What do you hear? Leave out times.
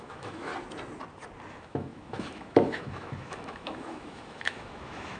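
Black electrical tape being pulled off the roll and wrapped around a cable junction, with the crinkle and knock of corrugated plastic split conduit being handled. Faint, irregular clicks and knocks.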